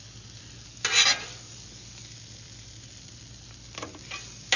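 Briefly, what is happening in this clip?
Metal spatula scraping across a hot Blackstone flat-top griddle, shoving sizzling fajita peppers and onions onto a sheet pan.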